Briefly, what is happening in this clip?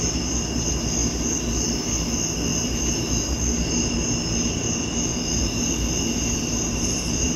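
Night insects trilling steadily in several overlapping pitches, the highest a fast, even pulsing, over a low, steady rush.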